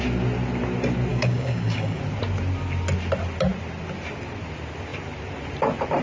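Metal fork and spoon clinking and scraping against a ceramic soup bowl while cutting up and eating meatballs, with scattered light clicks, a sharper clink about three seconds in and two more near the end. A low steady hum underneath fades out about two seconds in.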